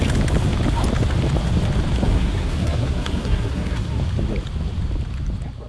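Wind buffeting the microphone in a loud low rumble, with scattered short taps of footfalls from a group of football players jogging across grass. It fades away near the end.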